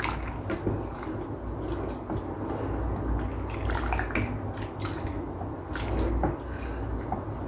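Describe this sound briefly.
Wooden spatula stirring a thin liquid gelatin mixture in a rice cooker's metal inner pot: liquid sloshing, with irregular sharp scrapes and knocks of the spatula against the pot.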